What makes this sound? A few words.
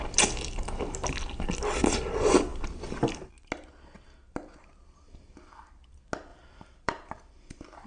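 slurping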